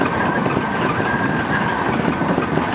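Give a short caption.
Odakyu electric commuter train running at speed, heard from the front of the car.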